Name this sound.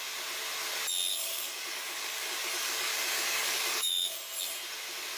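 table saw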